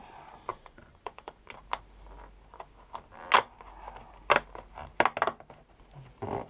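Scattered small clicks and light rustling of plastic LEGO pieces and advent-calendar packaging being handled, with the sharpest clicks about three and a half and four and a half seconds in.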